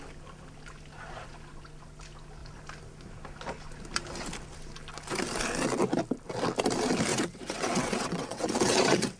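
Irregular rough scraping and crunching noises, quiet at first and loud from about five seconds in, over a faint steady hum.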